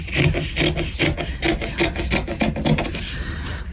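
A hand rubbing and smoothing a piece of blue cotton fabric laid over batting on a tabletop, in a run of short rubbing strokes, about two or three a second.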